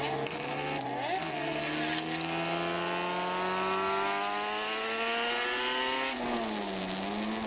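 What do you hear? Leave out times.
Onboard sound of a 350cc classic racing motorcycle's engine under way, its note climbing with revs and dropping sharply at each gear change, several times over. Wind rush and short crackles from a damp microphone run under it.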